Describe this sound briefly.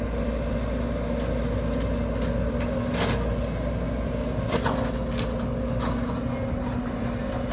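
Sumitomo S265 hydraulic excavator's diesel engine running steadily as it digs wet mud from a ditch, with a few sharp clanks from the bucket and boom.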